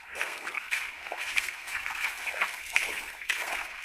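Footsteps wading through shallow creek water, a run of irregular splashes and sloshes as feet lift and drop.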